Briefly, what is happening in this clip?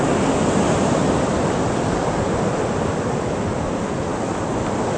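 Ocean surf breaking and washing up a sandy beach, a continuous rush that swells and eases with the sets of waves.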